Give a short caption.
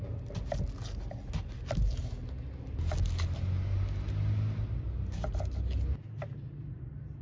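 Kitchen knife trimming, peeling and slicing an onion on a thick wooden chopping board: scattered knocks of the blade against the wood with scraping and rustling of the onion's papery skin between them.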